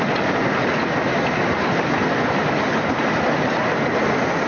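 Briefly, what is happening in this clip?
LNER A3 Pacific steam locomotive Flying Scotsman running at speed, heard from its footplate: a steady, dense noise of the engine and its wheels on the rails.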